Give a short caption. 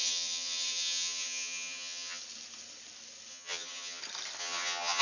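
Birdseed poured into a plastic drink bottle.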